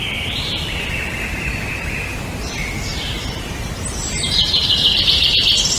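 Woodland ambience fading in: a low steady rumble of background noise with high thin chirping calls. About four seconds in, a louder, rapidly pulsing high trill comes in and runs for over a second.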